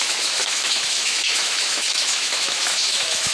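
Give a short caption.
Steady rain falling, with many individual drops ticking sharply close by over a continuous hiss.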